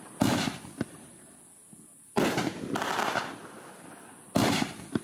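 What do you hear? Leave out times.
Outer Limits 500 g nine-shot consumer firework cake firing.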